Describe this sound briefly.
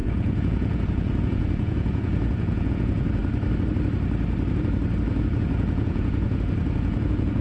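Sportbike engines idling steadily close by.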